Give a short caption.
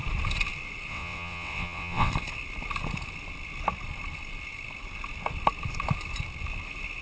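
Mountain bike rolling fast down a dirt singletrack: a steady rush with frequent sharp knocks and rattles from the bike jolting over bumps and rocks.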